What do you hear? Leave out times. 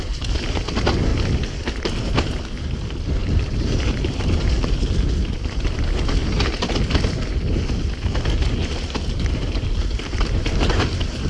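Mountain bike descending a rough dirt trail at speed: wind buffeting the microphone over the rumble of the tyres on dirt, with frequent knocks and rattles from the bike jolting over roots and bumps.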